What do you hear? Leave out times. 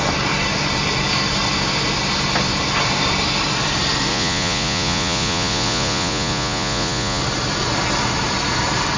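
Steady rushing hiss with an engine running underneath.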